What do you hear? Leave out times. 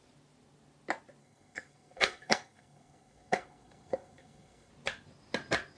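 3D-printed plastic carriage and its sheaths clicking and knocking against a metal jib arm tube as it is worked onto the tube by hand.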